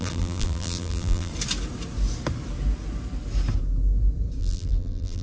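Low, steady rumble heard inside the cabin of a Tesla Model Y as it creeps forward at walking pace over concrete, with a few faint clicks.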